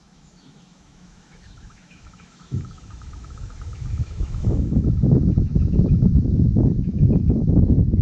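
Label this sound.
rumble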